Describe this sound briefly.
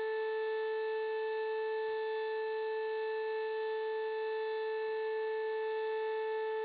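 A fire station's alarm siren sounding the call-out for volunteer firefighters.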